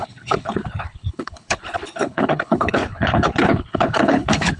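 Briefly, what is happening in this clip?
A rapid, irregular run of clicks, knocks and clatter from hand tools and hard plastic as a plastic engine coolant reservoir is unfastened and worked loose under a van's hood.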